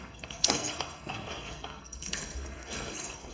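An apartment front door being opened: a sharp click of the lock or latch about half a second in, followed by a few fainter knocks and rattles of the door.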